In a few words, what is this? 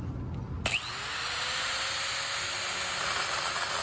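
grinder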